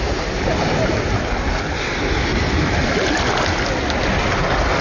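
Sea surf washing in over the shallows of a stony beach, foam rushing up and draining back in gentle swells, with wind buffeting the microphone.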